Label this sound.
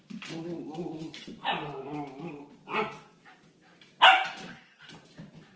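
dog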